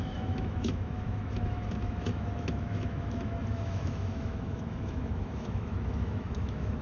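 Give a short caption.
Steady low rumble, with scattered clicks and light knocks of a screwdriver and gloved hands working on wiring terminals in a rooftop HVAC unit's control panel.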